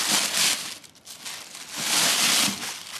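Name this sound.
tissue paper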